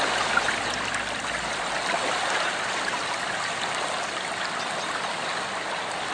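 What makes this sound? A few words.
water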